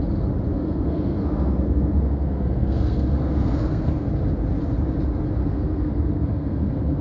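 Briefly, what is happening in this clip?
Steady road and engine rumble of a moving car, heard from inside the cabin.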